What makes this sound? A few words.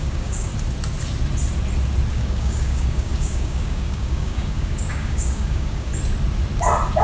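background chirps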